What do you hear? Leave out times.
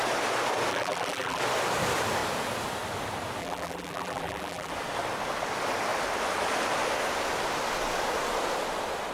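Ocean surf breaking on a sandy beach.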